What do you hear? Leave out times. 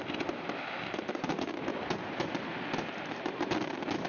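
Aerial fireworks in a dense barrage.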